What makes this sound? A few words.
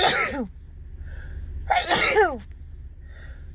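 sneeze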